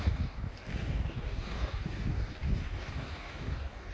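Small waves lapping and splashing against the edge of a boat ramp, with wind buffeting the microphone in uneven low rumbles.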